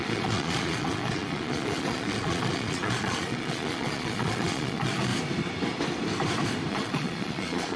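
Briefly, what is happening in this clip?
Long JR Freight train of container flat wagons rolling past, a steady clickety-clack of wheels over rail joints.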